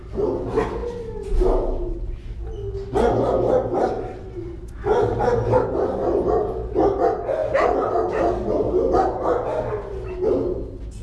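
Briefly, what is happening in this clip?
Dogs barking in shelter kennels: a near-continuous run of overlapping barks with a few short lulls.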